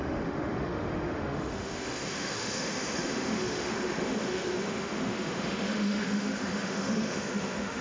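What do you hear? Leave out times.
Locomotive-hauled passenger train with a DB class 110 electric locomotive running slowly over curved track and points, wheels squealing with some clatter over the rail joints.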